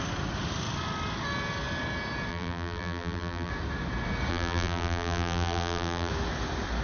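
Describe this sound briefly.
Busy city road traffic: motorcycles, cars, auto-rickshaws and buses passing in a steady wash of engine and tyre noise.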